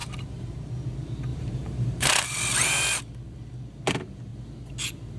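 Small cordless power driver spinning a T30 Torx bit in two short runs, backing out the bolts of the ignition coil cover: a brief whir at the start and a longer one of about a second starting two seconds in, its pitch rising as it runs. A couple of light knocks follow, over a steady low hum.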